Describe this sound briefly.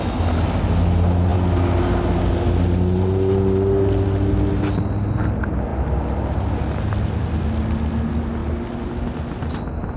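Blizzard wind on the microphone as a steady low noise, over road traffic.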